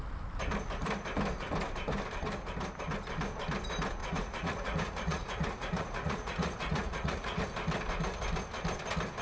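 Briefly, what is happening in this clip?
Junttan pile-driving rig's hydraulic impact hammer driving a concrete pile into the ground.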